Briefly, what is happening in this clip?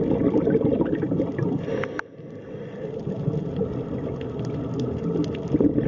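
Muffled underwater noise picked up by a submerged camera: a steady low rumble with gurgling, broken several times by short hissy surges.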